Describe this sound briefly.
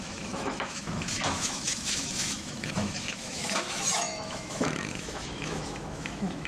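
Food-prep clatter at a sandwich counter.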